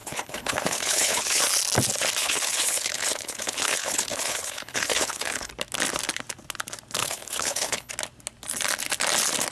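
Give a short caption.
Foil blind-box bag crinkling continuously as it is handled and torn open by hand.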